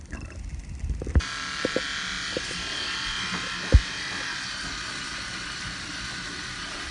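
Electric toothbrush switched on about one and a half seconds in, then buzzing steadily. There are a few small clicks, and one sharp knock about four seconds in. Near the end the buzz changes as the brush head goes into the mouth.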